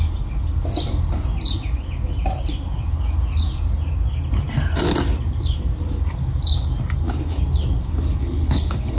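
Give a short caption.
Scattered knocks and clicks from a plastic milk jug and potting soil being handled.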